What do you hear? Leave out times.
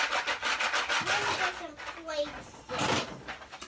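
Plastic toy kitchen pieces clattering and rustling as children play, with a child's voice in between. A burst of rustling comes first.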